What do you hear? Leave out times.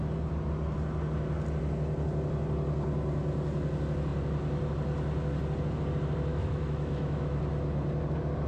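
A large engine running steadily.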